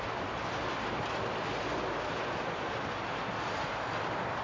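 Empty autorack freight cars rolling slowly past on the rails, a steady wheel-on-rail noise, with wind on the microphone.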